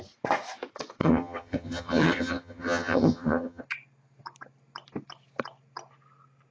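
Handling noises from boxes being moved in a cardboard shipping case: a run of scrapes, rustles and knocks, the loudest two about one and two seconds in, then thinning to scattered light clicks.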